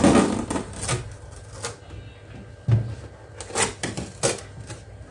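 Hands handling a new air fryer and its packing: a short scraping rustle at the start, a low knock about three seconds in, then a few sharp clicks and ticks as the protective tape strips are peeled off the casing.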